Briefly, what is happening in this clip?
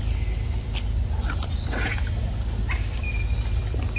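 Forest ambience.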